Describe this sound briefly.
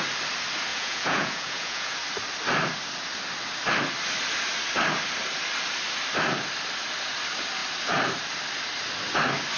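Steam locomotive, a 4-8-2 colliery tender engine of the South African class 19D type, working slowly with a train.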